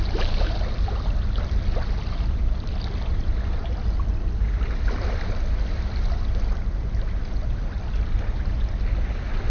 南寮漁港, North Dist., Hsinchu City - tide
In the fishing port, tide, Binaural recordings, Sony PCM D100+ Soundman OKM II
North District, Hsinchu City, Taiwan